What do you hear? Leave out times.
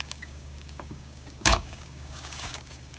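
Hands kneading, folding and pressing thick, soft slime, giving irregular sticky crackles and sharp pops.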